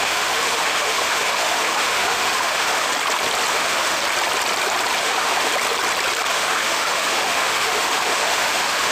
Berkeley - Wild Cat creek 3. - lake Anza
creek running gently alongside some cave like formations